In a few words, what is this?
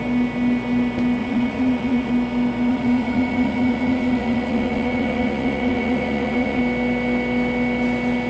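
machine hum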